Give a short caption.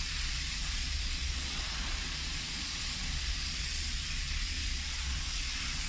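Powder-coating spray booth running: a steady hiss of moving air with a low machine drone underneath.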